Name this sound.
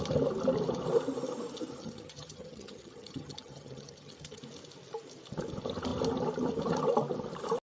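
underwater water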